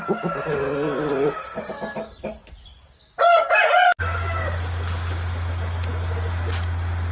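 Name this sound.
rooster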